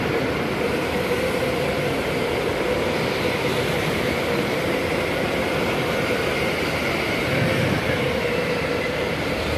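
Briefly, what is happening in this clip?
Electric go-karts racing on an indoor track: a steady whine of their motors over tyre noise in a large hall, rising and falling a little as karts pass.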